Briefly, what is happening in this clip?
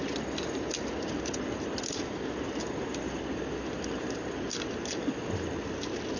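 Steady high insect chirring throughout, with scattered sharp snaps and clicks of dry sticks being handled, broken and laid on a small wood fire.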